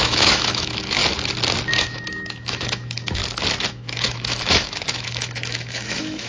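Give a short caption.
Thin plastic produce bag crinkling and rustling as green bell peppers are handled and taken out of it.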